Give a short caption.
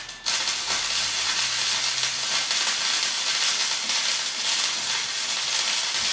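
Electric arc welding on steel tubing: a short strike.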